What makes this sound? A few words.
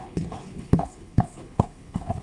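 spatula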